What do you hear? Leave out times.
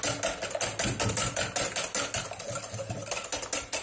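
Wire balloon whisk beating eggs and sugar by hand in a glass bowl.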